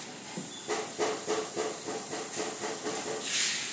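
Compressed-air paint spray gun hissing in a run of short pulses, about three a second, then giving a longer, stronger burst of spray near the end.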